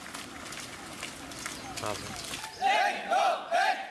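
Trainees running on a paved road, with a patter of footfalls, then three loud shouted drill calls in quick succession near the end, like a marching cadence.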